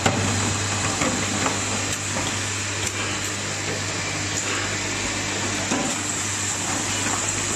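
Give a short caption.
Automatic assembly machine for plastic medical connectors and caps running: a steady hum under a constant clatter of small plastic parts and irregular clicks and clacks of the assembly mechanisms.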